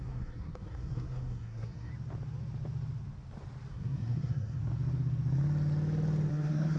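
A 4x4 SUV's engine running under load as it pushes up through deep snow; about halfway through it revs higher and louder and holds there.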